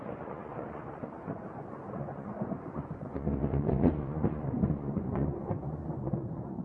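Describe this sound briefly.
Thunder rumbling continuously.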